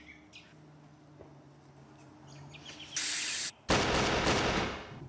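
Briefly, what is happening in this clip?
A person sniffs hard, snorting cocaine off the back of a hand.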